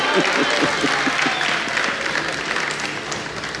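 Live studio audience clapping and cheering, with voices mixed into the crowd noise. It swells just before and eases slightly near the end.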